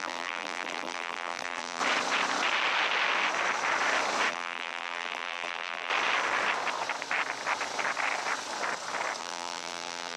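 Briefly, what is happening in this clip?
Dirt bike engine running while riding a dirt trail, mixed with wind rush and short clattering knocks from the bumps.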